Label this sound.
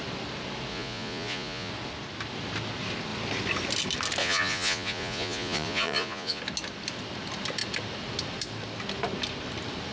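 hand tools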